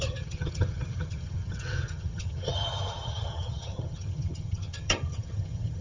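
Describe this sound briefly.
A person breathing close to the microphone.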